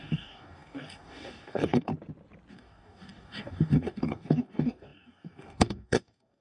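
A large knife hacking and scraping through a pumpkin's rind in an irregular run of dull chops and scrapes. About five and a half seconds in come two sharp knocks as the camera is moved, and then the sound cuts off.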